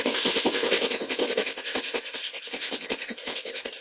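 Pencil on paper: quick, steady back-and-forth shading strokes, scratching as a solid black area is filled in with graphite.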